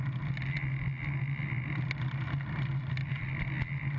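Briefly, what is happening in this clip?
Steady rolling rumble of a moving bicycle, picked up by a microphone mounted on the wheel's quick-release skewer, with a couple of sharp knocks.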